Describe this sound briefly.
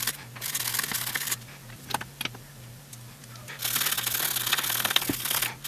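Irregular scratchy scrubbing as a circuit-board chip's pins are cleaned of oxidation residue with a solvent, in clusters of quick strokes with short pauses. A steady low hum runs underneath.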